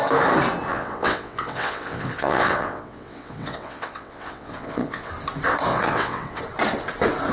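Steel tire iron clanking and scraping against the wheel rim as it levers a motorcycle tire's bead over the rim edge, in irregular knocks and scrapes.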